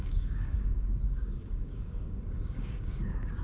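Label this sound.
puppy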